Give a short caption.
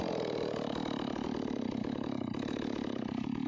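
Ported G660 chainsaw idling.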